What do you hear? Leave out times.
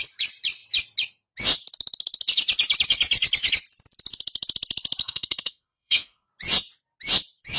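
Long-tailed shrike (pentet) singing.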